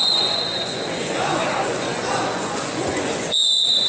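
Two short, shrill blasts of a referee's whistle, one right at the start and a louder one about three and a half seconds in, over the chatter of a sports hall.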